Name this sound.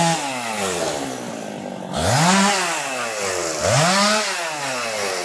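chainsaw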